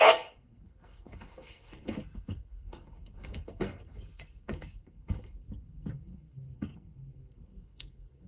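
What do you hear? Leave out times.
Handheld ham transceiver's speaker giving out the amateur repeater's reply: three stretches of noisy, narrow-band radio audio carrying a faint steady beep.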